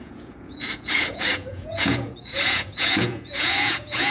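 Worx 12-volt cordless drill-driver driving a screw into MDF board, run in a series of short trigger bursts, the motor's whine rising and falling with each pull, the bursts getting longer toward the end.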